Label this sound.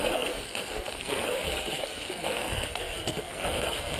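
footsteps in water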